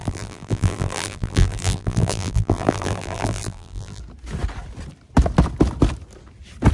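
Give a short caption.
Cardboard box and polystyrene foam packing being handled and pulled apart: irregular rustles, scrapes and knocks with short pauses.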